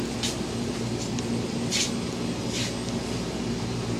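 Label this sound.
refrigeration hum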